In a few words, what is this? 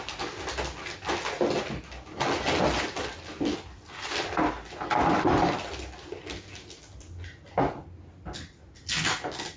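wrapping paper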